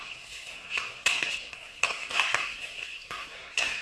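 Pickleball paddles striking a plastic pickleball in a quick rally at the net, a sharp pock about every half second, among the voices and hits of a busy indoor facility.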